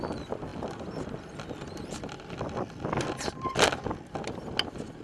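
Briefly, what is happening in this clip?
Downhill mountain bike ridden on tarmac, heard from a camera mounted on its frame.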